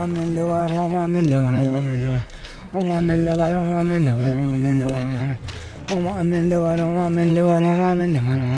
Leh - Ladak - Inde
Leh - Ladak - Inde
Procession sur les hauteurs de la ville
Je suis pendant quelques minutes un moine retardataire pressant le pas pour rejoindre la procession
Fostex FR2 + AudioTechnica AT825
Leh District, Ladakh, India